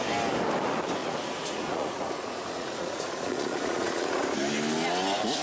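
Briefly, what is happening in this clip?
Motocross dirt bike engine revving hard on freestyle jumps, its pitch swooping up and down in quick throttle blips.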